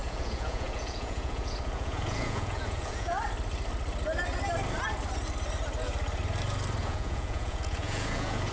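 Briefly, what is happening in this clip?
GPX Demon GR165R sport bike's 165 cc engine running steadily at low road speed, heard from the rider's seat as a continuous low rumble.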